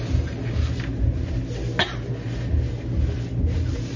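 A person coughing, sharpest about two seconds in, over a steady low hum.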